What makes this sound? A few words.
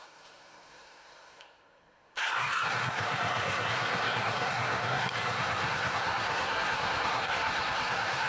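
motorcycle engine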